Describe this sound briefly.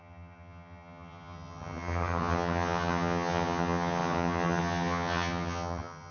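An EMR Intercity diesel passenger train running through the station at speed.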